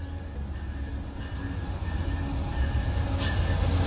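Amtrak GE Genesis diesel locomotive and its passenger cars approaching and passing at close range, the engine's low rumble growing steadily louder.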